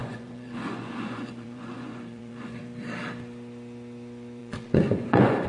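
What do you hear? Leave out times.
Wooden blocks handled and set down on a work table.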